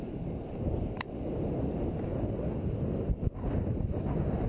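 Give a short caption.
Wind rushing over the microphone, mixed with road and tyre noise from a road bike riding at about 19–20 mph. The noise is steady, with a few brief drop-outs.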